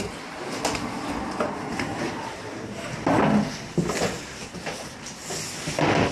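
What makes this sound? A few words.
knock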